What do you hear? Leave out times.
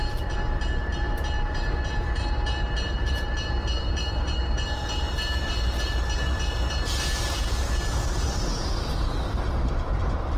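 Train running close by: a steady, loud low rumble with several steady high-pitched tones over it and a few sharp clicks.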